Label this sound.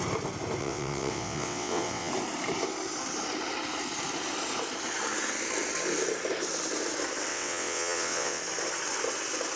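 corn mill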